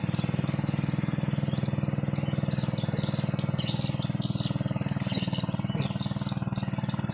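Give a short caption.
A steady low engine drone that runs without a break, with bird chirps over it now and then.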